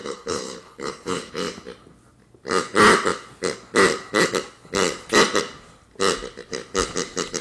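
Red rubber squeaky pig dog toy squeaking again and again as the dog chews and squeezes it, about two or three squeaks a second, with a short pause around two seconds in.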